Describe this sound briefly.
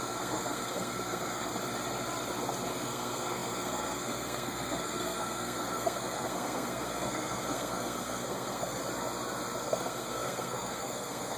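An aquarium's filter pump running steadily, with water flowing: an even rushing noise with a faint hum.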